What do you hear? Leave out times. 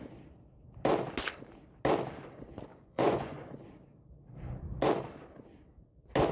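Glock 19 9mm pistol firing about a dozen shots at uneven spacing, some as quick pairs, each shot trailing off in a short echo.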